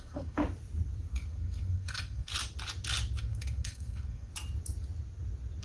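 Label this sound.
model parts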